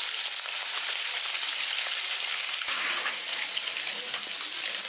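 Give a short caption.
Katla fish steaks frying in hot vegetable oil in a wok: a loud, steady sizzle.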